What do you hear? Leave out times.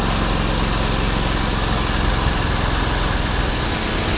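Argo amphibious ATV's engine running as it drives through shallow water.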